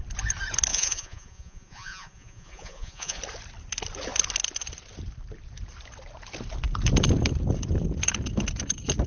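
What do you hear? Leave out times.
Hooked redfish splashing and thrashing at the surface beside a kayak as it is reeled in, in scattered short splashes.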